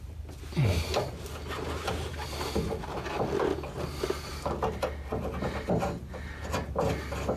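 Nuts being turned by hand onto the bolts of a Ford Model A's rear spring fitting: small metallic clicks and light rubbing, irregular and more frequent in the second half.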